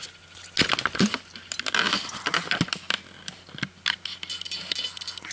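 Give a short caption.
Plasti Dip aerosol can spraying in many short hissing bursts.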